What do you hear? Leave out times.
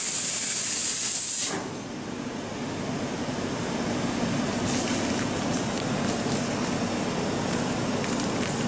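Fiber laser cutting machine cutting steel plate.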